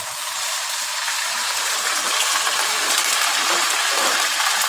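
Hot oil sizzling in a frying pan as minced meat goes in on top of browned onions. The sizzle starts suddenly and holds as a steady loud hiss.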